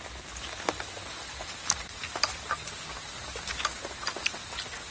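Metal spoons clinking and scraping against glass and ceramic bowls during a meal: scattered light sharp ticks at irregular intervals, over a steady faint high-pitched tone.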